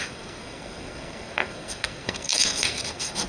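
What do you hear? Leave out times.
Small pieces of printed paper being folded and creased by hand along a metal ruler: short, scattered crackles and light clicks of paper, in a few separate spells.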